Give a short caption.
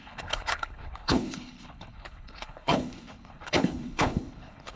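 A string of rifle shots at feral pigs.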